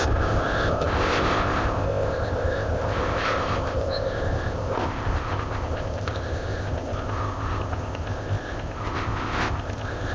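Motorcycle engine running at low speed, a steady pulsing rumble, as the bike is ridden over a rough, rutted dirt track.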